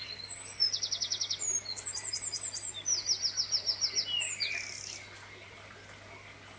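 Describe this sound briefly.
Songbirds chirping and singing.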